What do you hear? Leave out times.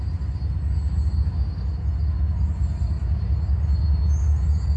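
Freight train of covered hopper cars rolling past at close range.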